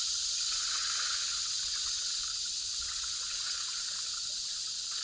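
Steady high-pitched chorus of insects, with river water lapping and trickling at the shoreline.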